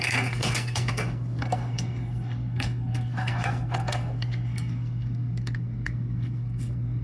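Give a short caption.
Plastic wiring-harness connectors and a USB cable being handled and plugged in on a workbench.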